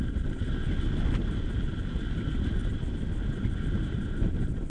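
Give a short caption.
Wind buffeting the microphone of a camera carried on a tandem paraglider in flight: a loud, dense low rush that swells and eases, with a faint high steady tone coming and going above it.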